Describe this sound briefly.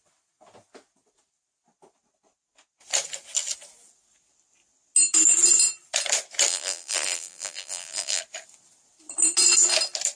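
Ice cubes dropped into a glass bottle, clinking and clattering against the glass and each other in several separate bursts.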